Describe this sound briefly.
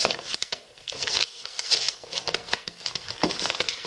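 Cardboard retail box and its inner packaging being opened and handled by hand: crinkling and rustling with many small clicks and taps.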